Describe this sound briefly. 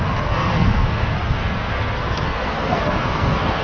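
Wind buffeting a GoPro Hero7's microphone on a moving bicycle, a steady rumbling rush, mixed with the hiss of car traffic on the road alongside.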